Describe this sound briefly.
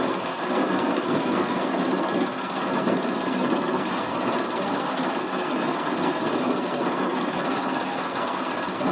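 Film projector running: a steady mechanical whirr and rapid clatter from the film transport.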